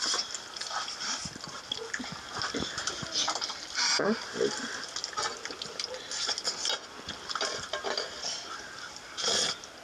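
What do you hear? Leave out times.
Scattered small clinks and scrapes of fingers and a spoon on steel plates as children eat rice.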